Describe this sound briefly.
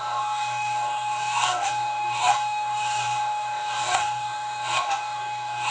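Wahl electric hair clippers running with a steady buzz. Frequent short rasps break the buzz as the blades cut through long, thick hair during a head shave.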